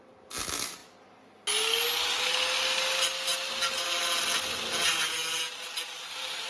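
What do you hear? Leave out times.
Repair work on a rally car's sheet-steel inner wheel arch.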